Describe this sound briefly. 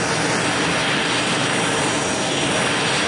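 Vacuum cleaner running on carpet: a steady motor whine under a rush of suction that swells and fades as the head is pushed back and forth over the pile.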